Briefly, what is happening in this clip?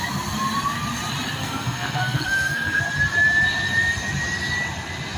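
Proterra Catalyst E2 battery-electric bus pulling away.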